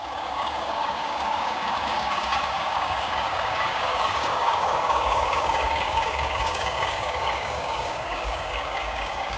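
Sound-fitted Heljan OO gauge Class 33 model diesel locomotive: its sound decoder plays the Class 33's diesel engine running through the model's small on-board speaker. It grows louder as the loco passes, at its loudest about halfway through, then eases slightly.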